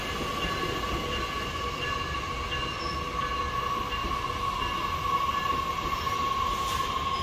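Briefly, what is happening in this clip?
Metra Electric bilevel electric multiple-unit train pulling into the station.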